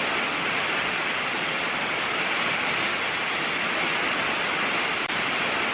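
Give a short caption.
Waterfall: a steady, unbroken rush of falling water, even in level throughout and brightest in its hissing upper range.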